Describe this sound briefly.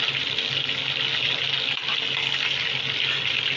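Meat kofta balls frying in hot oil in a pan: a steady sizzle with fine crackling.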